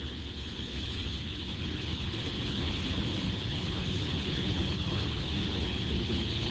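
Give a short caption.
Diesel locomotive running into the station on the adjacent track, its engine rumble growing steadily louder as it comes closer, over a steady high hiss.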